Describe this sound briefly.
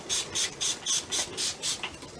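Hand-held spray bottle squirting water onto a wet watercolour wash.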